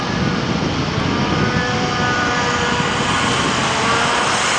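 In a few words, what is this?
snowmobile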